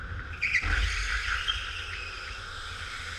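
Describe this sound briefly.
Go-kart heard from onboard at speed: a steady high motor whine over a low rumble.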